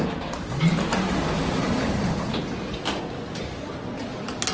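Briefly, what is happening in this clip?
Otis Gen2 elevator's automatic sliding doors opening at a landing, the door operator running with a mechanical rumble.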